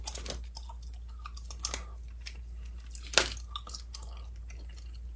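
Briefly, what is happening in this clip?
Gum chewing: irregular wet smacks and clicks.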